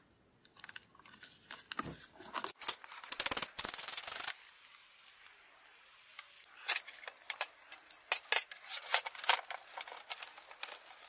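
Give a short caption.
Hand-work noises on a bicycle's hydraulic disc brake caliper during cleaning: rubbing and scraping.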